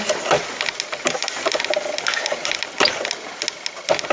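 Irregular clicks and knocks of people moving about among debris and stacked plastic crates, with a sharper knock about half a second in and another about three seconds in.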